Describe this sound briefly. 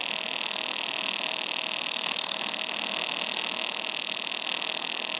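AC TIG welding arc on thin aluminium from an HTP Independence 210 AC/DC, running a square wave at 40 Hz with 75% electrode-negative balance.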